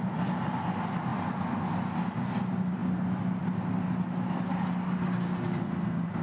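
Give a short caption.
Ride noise inside a moving LAZ E301D1 trolleybus: a steady low rumble of tyres, road and running gear.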